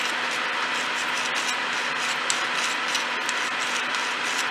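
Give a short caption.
A steady whooshing drone with a faint hum runs throughout.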